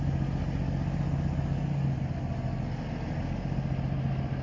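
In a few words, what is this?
truck engine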